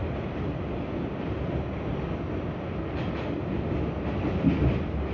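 Kawasaki R68A subway car running along elevated track, heard from inside the car: a steady rumble with a few clacks of wheels over rail joints in the second half, while a second subway train runs close alongside on the next track.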